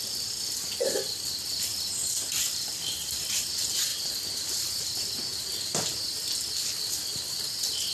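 A steady, high-pitched chorus of insects such as crickets chirring, with two sharp clicks, one about half a second in and one near the middle.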